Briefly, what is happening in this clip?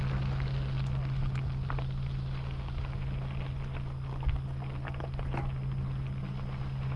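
Bicycle tyres rolling slowly over loose gravel: a scattered, irregular crunching and clicking of stones, over a steady low hum.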